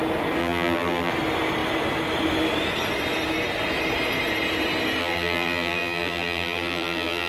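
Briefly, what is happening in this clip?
ICE high-speed train rolling slowly past on the adjacent track: a steady rumble of wheels on rails with a low hum.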